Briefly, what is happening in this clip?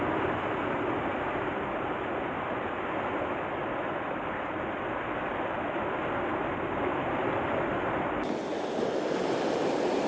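Sea surf washing and breaking against a rocky shore, a steady rush of waves.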